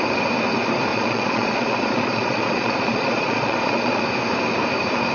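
Steady hiss of a gas pilot flame burning, with a high whistling tone in it, cutting off suddenly near the end as the pilot light goes out.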